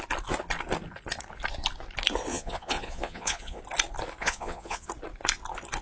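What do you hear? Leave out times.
Close-miked eating: wet chewing and lip-smacking from two people, a dense run of small clicks and squelches.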